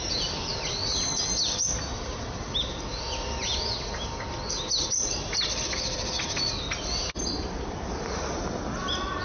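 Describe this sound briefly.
Pale thrush calling, in three edited clips.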